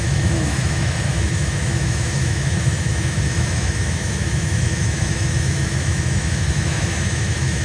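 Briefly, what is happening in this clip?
Steady roar of a paint spray booth's extraction fan running without a break while an airbrush lays down clear coat.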